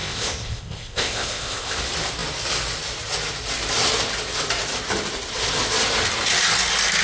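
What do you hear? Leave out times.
Irregular rustling and light knocking and clatter of things being handled, coming and going without a steady rhythm.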